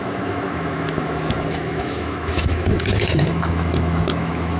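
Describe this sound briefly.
Sharp clicks and taps on a hard surface.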